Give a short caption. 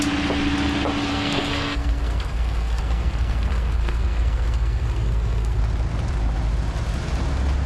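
Steady low outdoor rumble with a faint hiss over it, the ambience of a wind-exposed scrapyard.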